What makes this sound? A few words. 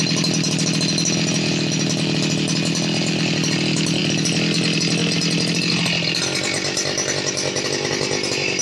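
brush cutter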